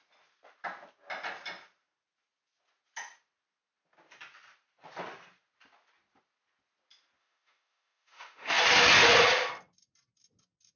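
Short clanks and scrapes of a trolley jack being worked under a boat hull on a concrete floor. Later comes a loud rushing noise lasting about a second, then a run of fast light ticks.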